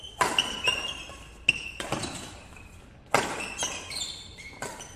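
Badminton rackets striking a shuttlecock back and forth in a doubles rally: several sharp hits, roughly a second apart, each echoing in the hall. Between them come short high squeaks of shoes on the court.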